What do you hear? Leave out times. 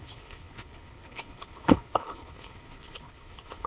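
Small scissors trimming the overhanging end of a hook-and-loop fastener strip: a few faint, scattered snips and clicks.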